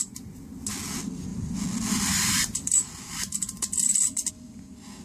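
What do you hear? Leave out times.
High voltage from a Sharp CRT TV's flyback transformer arcing from the anode lead to the chassis. Stretches of steady hiss alternate with rapid runs of sharp snapping sparks, about three runs in all.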